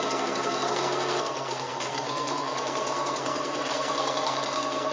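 Bernina sewing machine running steadily, stitching a seam through cork fabric; its pitch drops slightly about one and a half seconds in.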